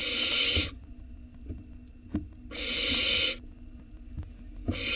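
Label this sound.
barn owl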